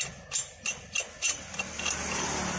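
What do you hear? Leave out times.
A passing vehicle.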